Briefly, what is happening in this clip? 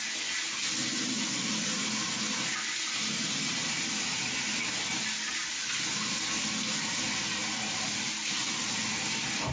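Water running from a tap into a bathroom sink as a face is rinsed of shaving lather.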